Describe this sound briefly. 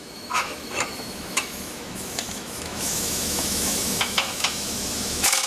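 Scattered metallic clicks and knocks of hand tools working the tow hook bolts as a pickup's front tow hook is unbolted from the frame.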